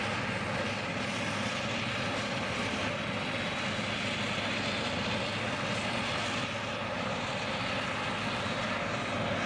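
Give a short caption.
A new Claas Jaguar self-propelled forage harvester chopping whole-crop triticale with a Direct Disc 610 header. Its engine and chopping drum run at full load as one loud, steady drone with a whine, while the chopped crop is blown out of the spout into a trailer.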